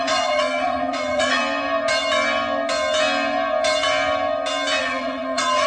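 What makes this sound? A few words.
church bell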